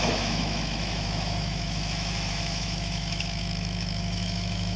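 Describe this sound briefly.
JCB 8050 mini excavator's diesel engine running steadily as it works its hydraulics, with bursts of scraping and clattering as the bucket digs and tips soil and stones into the metal trailer.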